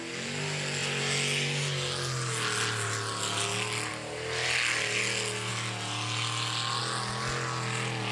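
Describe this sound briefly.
Jet sprint boat's engine running low.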